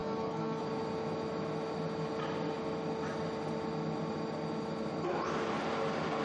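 Mazak Super QT 10 M CNC turning and milling centre running, with a steady machine hum and a constant tone. About five seconds in, a louder, noisier whirring sets in and keeps going.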